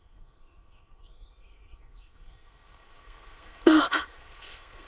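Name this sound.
sigh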